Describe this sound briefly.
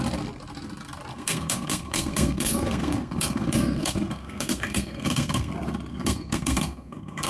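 Two Beyblade Burst spinning tops clashing in a plastic stadium: rapid, irregular sharp clacks as they strike each other, over the low whir of their tips spinning on the plastic floor.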